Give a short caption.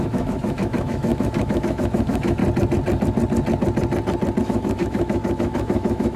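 Computerised embroidery machine stitching a design, a fast, even needle rhythm with a motor hum.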